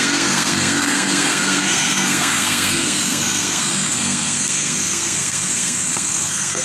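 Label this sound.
vehicle engine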